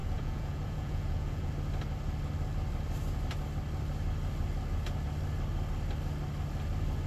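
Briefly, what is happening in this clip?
Heavy truck's diesel engine running steadily, heard from inside the cab as a low, even engine note.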